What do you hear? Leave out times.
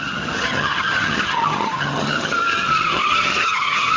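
Rear-wheel-drive BMW E30 drifting: tyres squealing continuously with a wavering pitch while the engine revs up and down through the slides.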